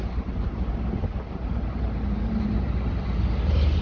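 Steady low rumble of a 1958 Edsel Citation's V8 and road noise, heard from inside the moving car.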